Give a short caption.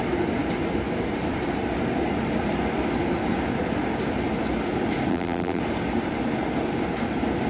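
Thunderstorm.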